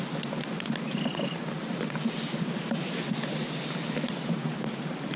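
Raindrops ticking irregularly on the camera housing, a few sharp taps a second, the loudest about three seconds in.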